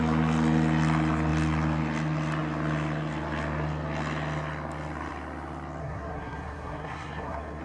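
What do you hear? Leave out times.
Cessna 152's four-cylinder Lycoming engine and two-blade propeller at takeoff power as the plane climbs out, a steady engine drone.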